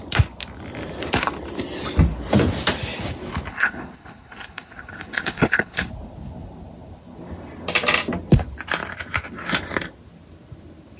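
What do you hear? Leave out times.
The foil wrapper of a Kinder Surprise chocolate egg being peeled and torn off by hand.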